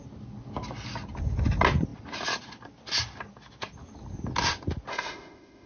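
Handling noise from the plastic housing of a Bodum electric coffee grinder being turned over by hand: several short rubs and scrapes, with one sharp plastic click about two seconds in.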